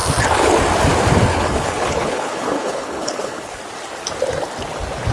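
Sea surf washing against the rocks with wind buffeting the microphone; the low wind rumble eases off about halfway through.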